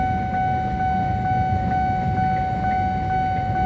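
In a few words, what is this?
level crossing bell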